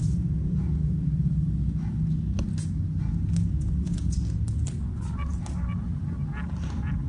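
A steady low rumble underneath light, scattered clicks and scratches: kittens' claws scrabbling on a plastic basket as they wrestle.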